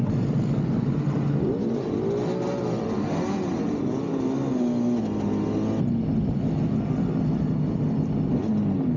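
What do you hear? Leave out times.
Several two-stroke motorcycle engines idling together.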